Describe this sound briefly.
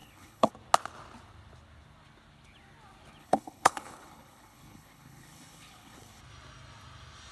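Cricket bat striking the ball in repeated practice shots.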